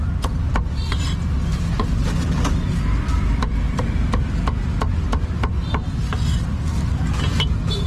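Meat cleaver chopping crispy roast pork belly on a thick wooden chopping block: sharp knocks about one or two a second, fewer near the end, over a steady low rumble of street noise.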